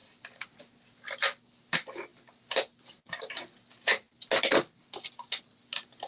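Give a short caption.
Cardstock pieces being handled and pressed together on a craft mat: irregular paper rustles, light taps and clicks, with a faint steady hum underneath.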